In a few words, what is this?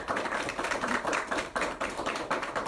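applause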